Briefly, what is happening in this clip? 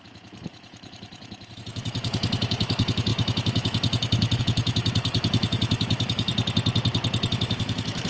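Moto Guzzi Le Mans III's air-cooled 850 cc V-twin idling through its stock Lafranconi mufflers, with an even rapid pulse.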